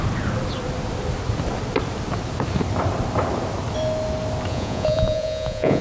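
Doorbell chiming two steady tones, the second coming in about a second after the first. A few sharp clicks come before the chime and a few sharp knocks near the end.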